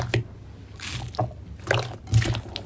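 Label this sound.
slime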